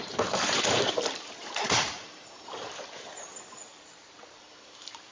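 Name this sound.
boat gear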